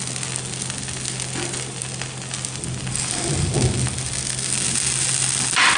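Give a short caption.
Butter sizzling on a hot non-stick tava under bread pizzas cooking on low flame: a steady hiss that slowly grows quieter, with a few soft handling thumps.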